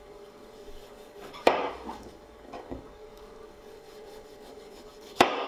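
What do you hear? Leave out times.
Chef's knife slicing through a peeled raw potato and knocking on a plastic cutting board.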